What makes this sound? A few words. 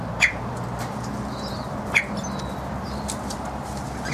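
pheasant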